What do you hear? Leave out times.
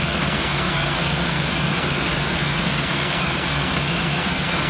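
Boeing 787-8 Dreamliner's twin turbofan engines running at idle thrust as the airliner taxis slowly to its stop: a steady low hum under an even rushing noise.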